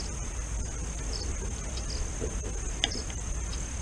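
Crickets trilling steadily as an even high-pitched tone, over a low outdoor rumble, with one light click a little past two and a half seconds in.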